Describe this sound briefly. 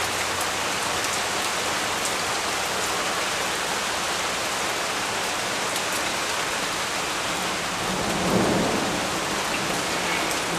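Steady rain falling on leaves and surfaces.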